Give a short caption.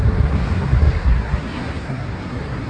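Sea surf washing and breaking over shoreline rocks, a steady rushing hiss.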